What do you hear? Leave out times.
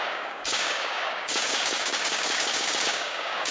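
AK-47 rifle in 7.62×39mm bump-fired: semi-automatic shots come in rapid, irregular strings like full-auto fire.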